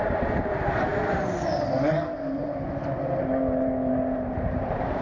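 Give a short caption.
Race car engines running in the pit lane.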